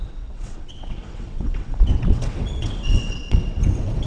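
Sports shoes squeaking on a sports-hall floor, several short high squeaks, over running footsteps and low thumps.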